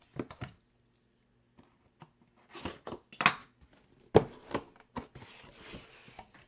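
Cardboard jersey box being opened and handled: a string of knocks, taps and scrapes of cardboard, with the sharpest knock a little over halfway through, followed by fainter rustling.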